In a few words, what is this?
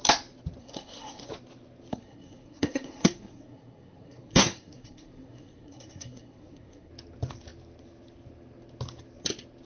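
card box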